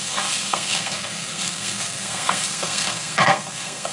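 A spatula stirring and tossing cooked rice in a hot nonstick wok: light scraping and soft clicks over a steady low sizzle, with one louder clatter near the end.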